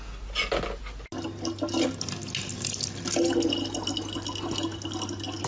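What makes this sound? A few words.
pet bowl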